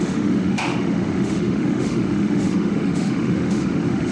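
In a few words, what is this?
ratchet wrench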